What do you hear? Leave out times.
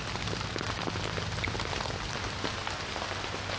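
Steady rain falling on a tarp shelter and the forest around it, with many separate drops tapping close by.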